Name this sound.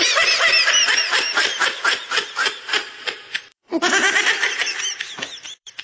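laughter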